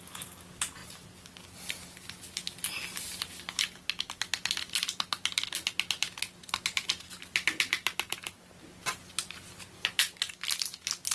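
An instant-coffee stick sachet being opened and shaken out over a mug: its plastic wrapper crinkles and crackles in quick runs of small clicks.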